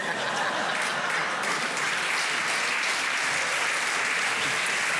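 A large audience applauding in response to a joke's punchline, a dense, steady clapping that swells after the first second or so.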